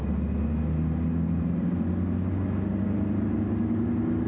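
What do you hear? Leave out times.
Ford Mondeo's 1.8 TDCi turbodiesel engine and tyre noise heard from inside the cabin while cruising, a steady low drone whose pitch creeps slowly upward.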